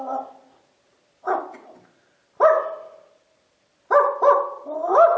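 Dog-like howl and barks: the tail of a falling howl fades out at the start, then five short barks, two spaced about a second apart and then three in quick succession.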